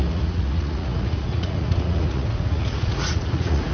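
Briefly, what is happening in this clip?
Small wood cooking fire crackling, with scattered sharp pops, over a steady low rumble.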